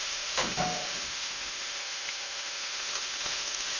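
Chicken and mixed vegetables in teriyaki sauce sizzling in a frying pan while being stirred with a spatula, with one brief louder sound just over half a second in.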